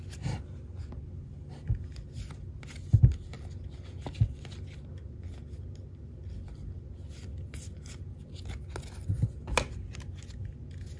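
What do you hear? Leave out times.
Topps baseball cards being flipped through one at a time, each slid off the front of the stack: faint scraping of card stock with scattered taps, a few of them sharper.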